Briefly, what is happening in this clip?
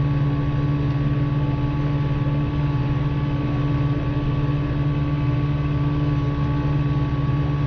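Tractor engine and mower running steadily at constant speed, heard from inside the tractor cab, with a steady hum and a fainter whine.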